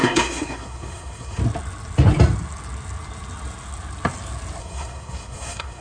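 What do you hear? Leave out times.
Red curry with coconut milk bubbling and sizzling in a pot while it is stirred, with several sharp knocks against the pot.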